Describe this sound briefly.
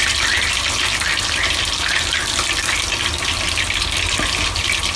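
Hot oil crackling and sizzling steadily as spice-coated fish pieces deep-fry in a wok.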